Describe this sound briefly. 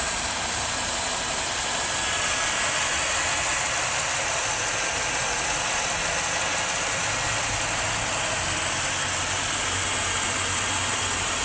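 Mercedes-Benz M273 V8 engine idling steadily, running again after six years of standing unused.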